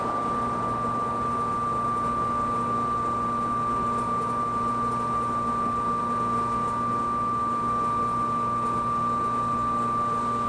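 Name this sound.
electrical whine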